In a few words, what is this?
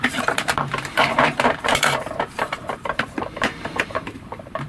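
cable handling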